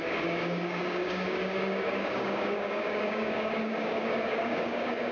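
London Underground 1967 Stock train accelerating away from the platform. Its traction motors give a whine that rises slowly in pitch over the rumble of wheels on rail.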